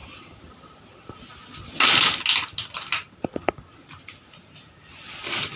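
Rustling and handling noise close to the microphone: a loud rustle about one and a half seconds in, a few sharp clicks and taps after it, and a softer rustle near the end.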